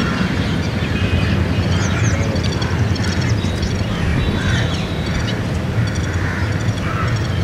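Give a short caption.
Gulls calling with many short, repeated cries over a steady low rumble of surf.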